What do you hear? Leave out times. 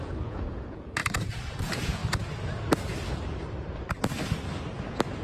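Fireworks display: a dense run of aerial shell bursts.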